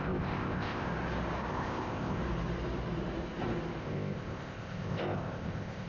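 SY-class 2-8-2 steam locomotive working a long train, a steady rumble with slow exhaust beats. Two sharp chuffs stand out in the second half, about a second and a half apart.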